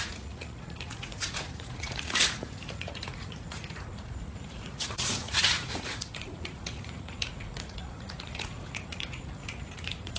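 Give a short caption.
Many cats crunching dry kibble: a steady patter of small, irregular crunches and clicks.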